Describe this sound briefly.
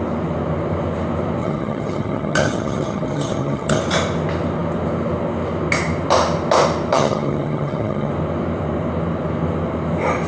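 Kitchen with a steady low hum and scattered sharp clinks and knocks of kitchenware.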